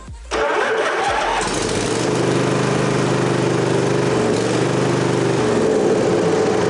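A Craftsman garden tractor's Briggs & Stratton Intek V-twin engine is started with the key on freshly rewired starter circuits, catching about half a second in and then running at a steady idle.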